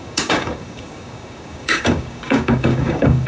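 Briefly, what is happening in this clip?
Hand cutters snipping through the stems of floral picks.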